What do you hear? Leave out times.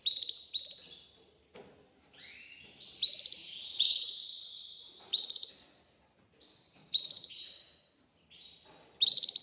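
Canary singing.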